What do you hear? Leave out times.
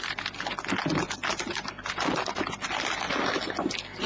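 Plastic packaging crinkling and rustling in irregular bursts, with small clicks and taps, as the motherboard is unwrapped and handled.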